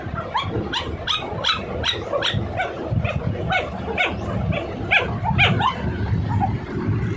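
Eleven-day-old golden retriever puppies crying: a run of short, high-pitched yelping whines, about two a second, that stops about five and a half seconds in.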